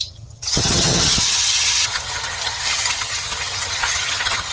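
Cauliflower florets going into hot mustard oil in an iron kadhai, setting off a sudden loud sizzle about half a second in. After about a second it eases into steady frying and crackling.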